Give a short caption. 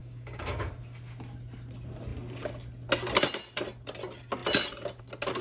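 Kitchen utensils and dishes clinking and knocking on a counter as a metal spoon and a flour container are handled.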